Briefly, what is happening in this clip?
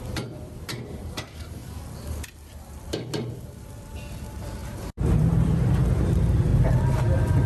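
Metal wok ladle scraping and clanking rapidly against a wok while noodles are stir-fried over high gas heat, over a frying sizzle.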